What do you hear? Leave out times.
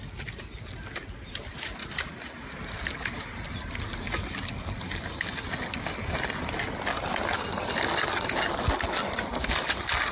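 Child's bicycle with training wheels rolling along a concrete sidewalk.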